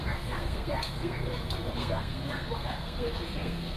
Guangming Rd., Magong City - In the restaurant
In the restaurant
Penghu County, Taiwan, October 2014